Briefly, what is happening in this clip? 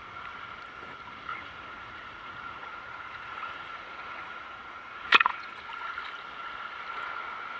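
Sea water sloshing and lapping against a camera at the surface, muffled.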